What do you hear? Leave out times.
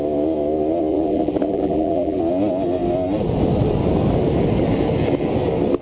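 Honda ATC250R three-wheeler's two-stroke single-cylinder engine heard from onboard while riding a dirt track. The engine revs up and drops back over and over as the rider accelerates, shifts and backs off for corners.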